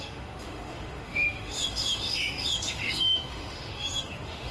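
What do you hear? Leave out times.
Songbirds chirping and twittering in trees: many short, high calls in quick bursts, over a steady low rumble.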